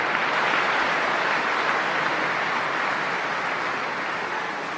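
Large audience applauding: a dense, even clapping that slowly fades.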